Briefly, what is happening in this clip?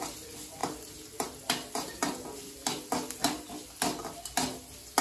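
Steel ladle scraping and knocking against an aluminium kadai as sliced onions are stirred while they fry and sizzle in oil, sautéing until soft.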